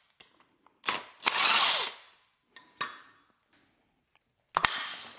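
Cordless drill with a socket running in several short bursts, each under a second, as it spins bolts off an engine's accessories during teardown. A few sharp metal clicks fall between the bursts.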